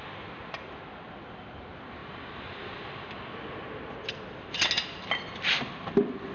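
Pliers working the steel lock tabs on the motorcycle's rear sprocket bolts, with metal tools clinking, over a steady background hiss. A few sharp metallic clicks and clinks come in the last two seconds, the loudest near the end.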